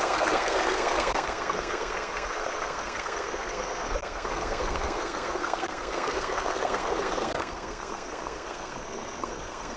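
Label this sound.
stream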